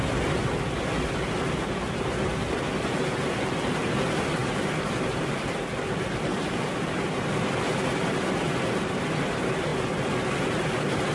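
Steady rain falling, an even hiss that holds without breaks.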